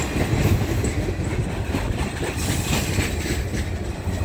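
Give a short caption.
Caltrain commuter train arriving at a station.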